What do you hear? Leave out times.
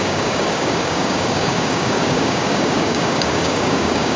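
Steady babbling rush of a flowing river. Several sharp clicks and taps now and then, from small metal camp cookware and a stove being handled.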